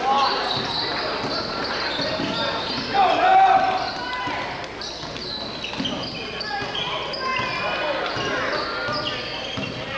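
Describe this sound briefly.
Basketball dribbled on a hardwood gym floor during a game, with players' and spectators' voices mixed in.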